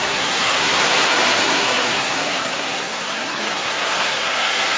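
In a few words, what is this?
ambient noise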